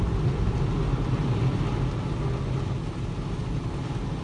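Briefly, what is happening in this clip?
Automatic car wash heard from inside the car: a steady low rumble of the wash.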